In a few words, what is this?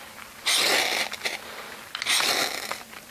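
scraping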